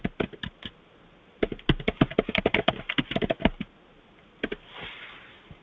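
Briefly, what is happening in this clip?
Typing on a computer keyboard: two quick runs of keystrokes.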